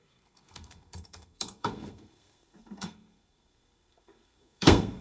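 Computer keyboard typing in a few short bursts of keystrokes, then a single loud thunk near the end as a microwave oven door is handled.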